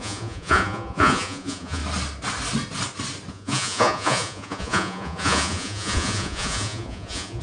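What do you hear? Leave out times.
Whirlpool dishwasher running a rinse: the circulation pump hums steadily while water sprays inside the tub in irregular splashes and knocks against the racks and door.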